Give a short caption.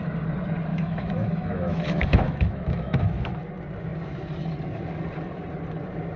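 Electric motor and gearbox of an RC scale crawler running steadily at low speed, a constant hum.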